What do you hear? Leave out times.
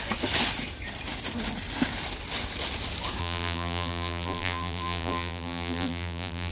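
Plastic bags rustling as they are handled, with a few clicks and light knocks.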